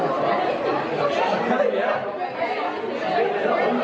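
Crowd chatter: many people talking over one another at once, steady throughout.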